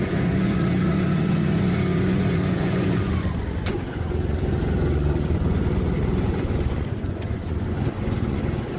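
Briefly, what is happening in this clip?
A vehicle engine running as it travels.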